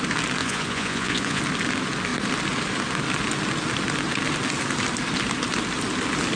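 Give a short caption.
Rain falling on grass and ground, a steady hiss with scattered single drops hitting close by.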